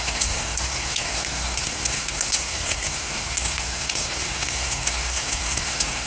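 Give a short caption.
Rain falling on leaves and ground: an irregular patter of many small drop ticks over a soft steady hiss.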